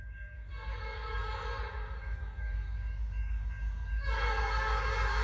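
Air horn of an approaching Canadian National SD75I diesel-electric locomotive sounding two long multi-tone blasts, the second starting about four seconds in. Underneath is a low rumble that grows louder.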